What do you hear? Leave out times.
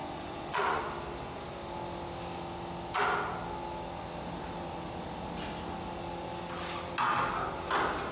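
Sharp, short clacks of metal plastering tools, a wide putty knife and a smaller blade, knocking together as wall putty is worked onto a wall. About six knocks come spread out over a steady background hum, the last two close together.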